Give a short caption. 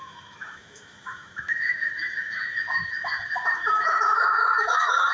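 Chukar partridges calling in a rapid, chuckling series.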